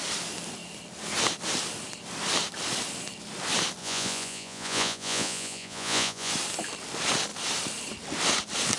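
Small waves slapping and lapping against the hull of a drifting fishing boat in a stiff breeze, in irregular slaps about once or twice a second over a steady wash of wind.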